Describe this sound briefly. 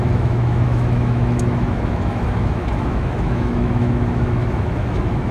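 Steady low electrical hum from large high-voltage power transformers outside the dam's powerhouse, a single drone with fainter overtones above it, over a continuous rushing background noise.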